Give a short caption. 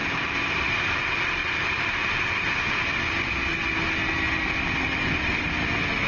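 Sport motorcycle engine at speed, its pitch rising and falling as the rider opens and closes the throttle.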